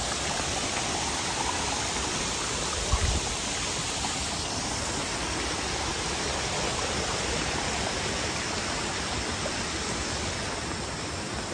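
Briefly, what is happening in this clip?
Steady rushing of flowing water, with a few faint clicks over it.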